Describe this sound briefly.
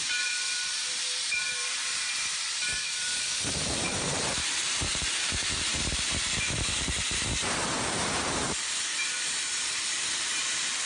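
Steam locomotive No. 60 hissing steadily while standing.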